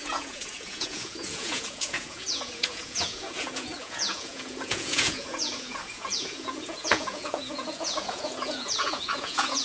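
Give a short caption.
Birds calling, with repeated low cooing calls and short higher chirps, over scattered sharp clicks and knocks.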